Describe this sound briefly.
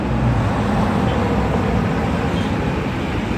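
Steady road traffic noise with a low rumble, with no distinct events standing out.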